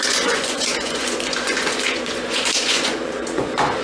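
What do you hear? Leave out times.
Clear plastic bag crinkling and rustling in several short bursts as doll boots are handled inside it and taken out, over a steady hum.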